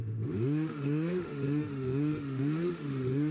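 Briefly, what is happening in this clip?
Polaris RMK 800 two-stroke snowmobile engine running at low speed.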